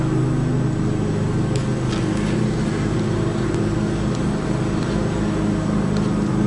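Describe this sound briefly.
A steady low mechanical hum made of several even tones.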